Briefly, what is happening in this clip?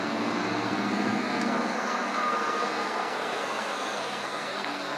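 City street traffic: a steady wash of passing vehicles.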